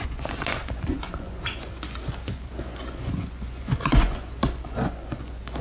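Soft clicks and rustling of a trading card being handled in a thin plastic sleeve and a hard plastic toploader, with a louder tap about three and a half seconds in.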